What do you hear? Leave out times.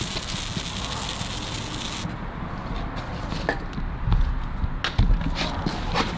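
A shop towel rubbing and wiping along the oiled steel cutting edge of a snow plow, in quick repeated strokes.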